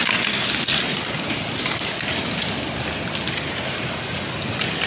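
Dry leaf litter rustling briefly as a hand picks a mushroom out of it, followed by a few faint crackles of leaves and a quiet forest background with a thin steady high tone.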